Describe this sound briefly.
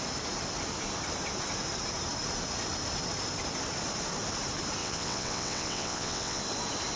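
Steady, high-pitched chorus of insects in a nature ambience, with a few faint short chirps scattered through the later part.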